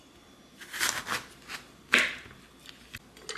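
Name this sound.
knife, citrus squeezer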